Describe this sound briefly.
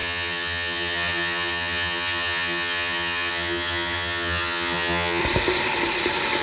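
Tap water running steadily into a sink basin and splashing over a wristwatch lying by the drain.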